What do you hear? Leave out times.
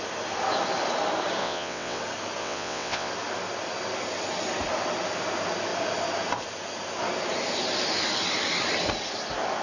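A Numatic Hetty and a Miele bagged cylinder vacuum cleaner running together with a loud, steady suction rush.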